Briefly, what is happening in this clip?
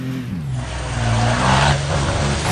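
Pickup truck engine revving hard as it charges up the dirt track for a jump.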